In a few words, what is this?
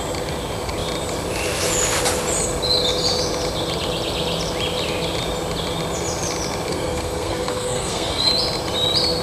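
bird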